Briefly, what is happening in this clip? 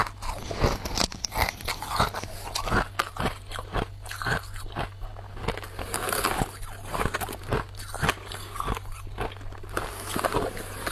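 Close-up biting and chewing of soft, snow-like freezer frost: many crisp crunches in quick succession.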